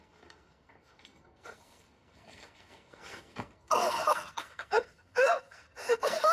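A person laughing in several loud bursts with wavering pitch, starting about three and a half seconds in. Before that there are only faint scuffs and knocks.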